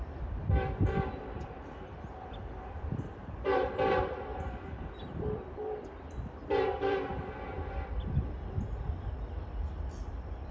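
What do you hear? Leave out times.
Distant diesel locomotive horn on an approaching double-stack freight train.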